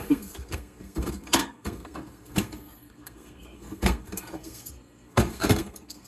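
A string of irregular knocks and clunks, like objects being handled and set down, with a close pair near the end.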